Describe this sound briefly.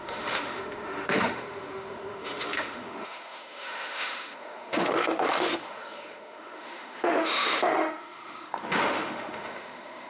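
Refrigerator being opened and food containers taken out and handled.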